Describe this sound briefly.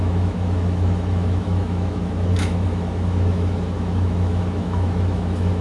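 Steady low machine hum made of several steady tones.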